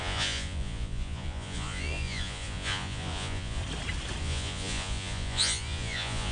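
Wind buffeting the microphone over a steady low rush of sea. Near two seconds in and again near six seconds in, short high calls rise and fall in pitch.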